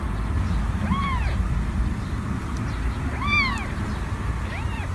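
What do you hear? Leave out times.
Newborn kittens mewing.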